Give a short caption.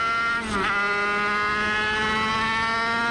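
Kreidler Van Veen 50cc racing motorcycle's two-stroke single-cylinder engine running at high revs.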